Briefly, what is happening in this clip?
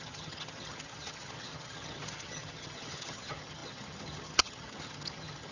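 Charcoal fire crackling under a wire grill rack, with a few sharp clicks, while a metal spoon spreads minced pork over grilled eggplant halves.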